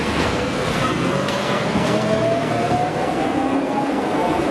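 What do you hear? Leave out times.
City street traffic noise throughout.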